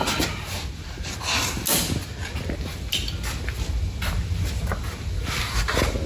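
Scattered clicks and knocks with brief rustling over a faint low rumble. The sharpest click comes about two seconds in, with others about three and six seconds in.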